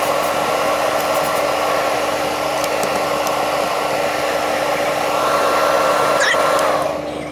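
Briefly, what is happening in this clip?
Primer being sprayed onto a diecast model car body.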